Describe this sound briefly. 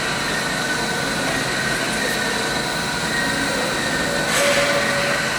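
Automatic brake lining hot press line with its robot arm running: a steady machine drone with constant high whining tones.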